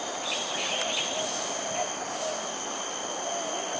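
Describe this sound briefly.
Steady high-pitched insect trilling in several unchanging tones.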